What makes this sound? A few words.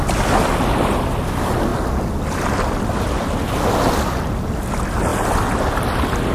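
wind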